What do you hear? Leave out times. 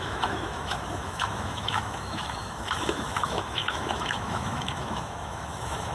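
Pigs, a sow and her piglets, rooting in straw and dirt.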